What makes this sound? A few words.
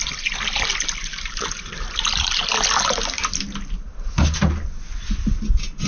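water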